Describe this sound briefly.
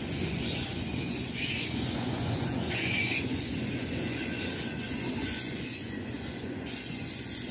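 A freight train of autorack cars rolling past, a steady rumble of wheels on rail with high wheel squeal coming and going over it.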